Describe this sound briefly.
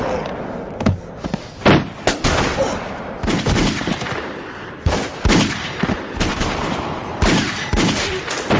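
Movie shootout soundtrack: many gunshots in rapid, irregular volleys, with some shouting between them.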